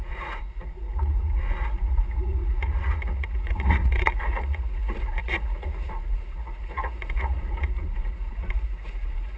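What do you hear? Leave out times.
Wind buffeting the microphone aboard a sailing yacht under way, an uneven low rumble that swells and dips, with water rushing along the hull.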